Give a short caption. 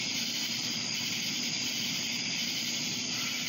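Night insects chirping: a steady, high-pitched chorus with a regular pulse.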